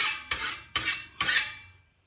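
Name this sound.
file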